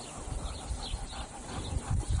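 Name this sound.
insect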